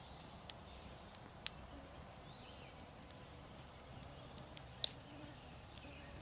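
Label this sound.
campfire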